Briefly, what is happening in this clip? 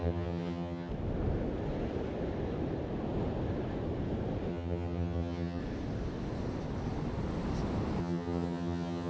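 Heavy sea surf breaking and washing over rocks, a continuous rush that swells louder now and then as waves hit, with wind rumbling on the microphone.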